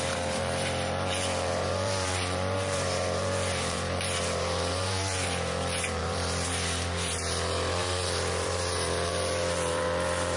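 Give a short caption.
42cc backpack brush cutter engine running steadily at speed while its blade cuts through thick grass.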